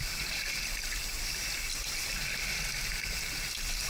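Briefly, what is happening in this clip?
Kayak paddle strokes on calm sea water: soft splashing and dripping from the paddle blades, with scattered small ticks.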